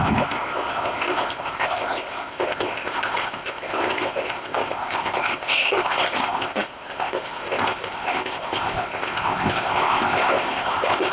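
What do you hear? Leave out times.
Heavy rain pattering steadily on tree branches and surfaces.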